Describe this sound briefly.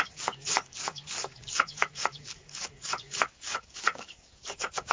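Kitchen knife cutting a head of fresh early cabbage on a wooden cutting board. A few slower cuts and knocks come first.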